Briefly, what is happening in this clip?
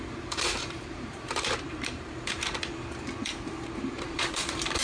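Sharp clicks and snaps from a yellow hand-held bug gun being fired and worked.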